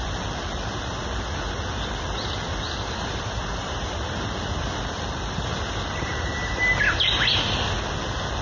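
Near-quiet outdoor air with a faint steady hiss; a songbird gives two faint chirps, then about six and a half seconds in sings one phrase: a short held whistle followed by a few quick sweeping notes.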